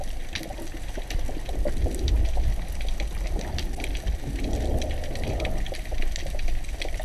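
Underwater sound picked up by a camera in its housing while diving over rocky reef: a muffled, steady low rush of water that swells now and then, with many faint scattered clicks and crackles.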